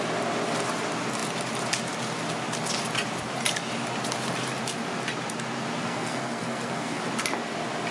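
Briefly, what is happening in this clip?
Liquids poured and ingredients dropped into a steel bowl of flour, with a few light clicks over a steady kitchen hum.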